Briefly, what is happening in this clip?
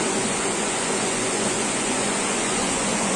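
Steady, even hiss of room background noise, with no distinct events.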